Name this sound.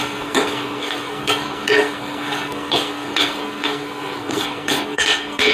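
stirring pan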